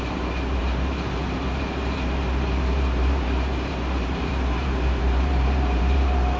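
Steady low droning background noise with no speech.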